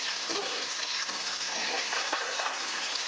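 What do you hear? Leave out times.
Bathwater splashing and sloshing continuously as a floating baby kicks its legs in a bathtub.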